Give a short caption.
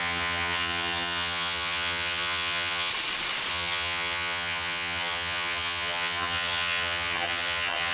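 Chunks of meat sizzling and frying in hot oil in a cast-iron pot, with a steady hiss.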